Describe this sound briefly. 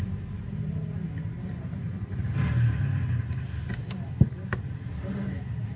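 Low rumble that swells and fades a few times.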